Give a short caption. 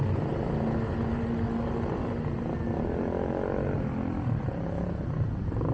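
Steady car engine and road noise from a vehicle driving slowly through city traffic.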